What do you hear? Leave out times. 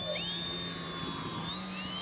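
Multiplex FunCub RC model plane's electric motor and propeller whining, the pitch rising and falling with the throttle, over heavy wind rumble on the microphone.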